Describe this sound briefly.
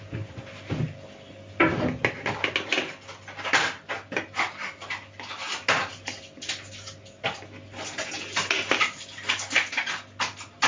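Kitchen knife cutting a frozen chocolate sheet cake in a metal baking tray, the blade clicking and scraping against the tray.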